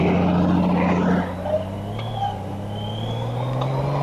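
Honda Gold Wing motorcycle's engine humming low and faintly as the bike pulls out onto the road, louder for the first second and a half, then holding a steady note that rises slowly in pitch.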